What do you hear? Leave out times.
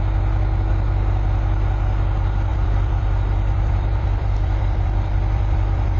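Kanto Railway Jōsō Line diesel railcar idling: a steady, unchanging low engine hum with a constant higher tone above it.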